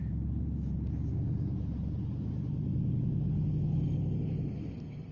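A road vehicle passing close by, a low rumble that builds for about four seconds and then fades near the end.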